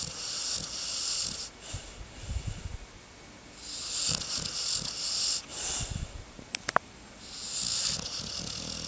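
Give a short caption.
Chow Chow snoring softly in deep sleep.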